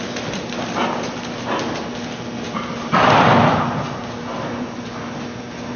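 Horse's hoofbeats on soft arena sand: a few muffled thuds about a second apart, then a loud rushing burst about two and a half seconds in that fades within a second.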